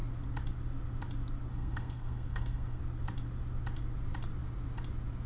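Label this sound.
computer mouse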